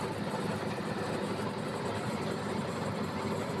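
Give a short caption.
Tractor-mounted Balkar combine harvester on a John Deere 5075E diesel tractor, running steadily while working through the paddy field: a loud, even mechanical noise from its engine and threshing machinery.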